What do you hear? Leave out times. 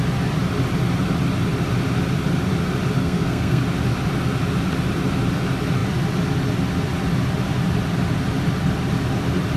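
Steady hum and fan rush of a Dometic 15,000 BTU rooftop RV air conditioner just switched on, heard from inside the travel trailer, mixed with a Predator 3500 inverter generator running under the air conditioner's load.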